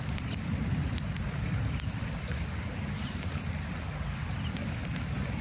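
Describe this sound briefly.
Forest creek running steadily, with a few scattered sharp crackles from the campfire.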